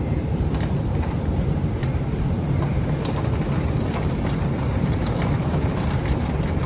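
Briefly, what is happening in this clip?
Heavy thunderstorm rain falling steadily, with scattered sharp ticks of drops striking a hard surface close by.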